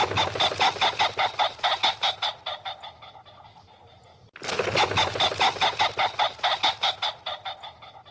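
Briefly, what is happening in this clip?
Domestic fowl calling in two long runs of rapid, even clucks, each run starting loud and fading away.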